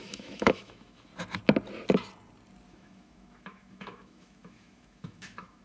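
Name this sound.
hard drive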